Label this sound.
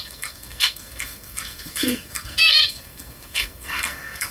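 finch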